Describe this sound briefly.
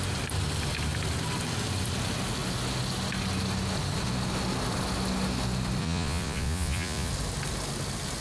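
Beef sizzling on a wood-fired asado grill over glowing embers: a steady hiss with scattered small crackles and pops from the coals.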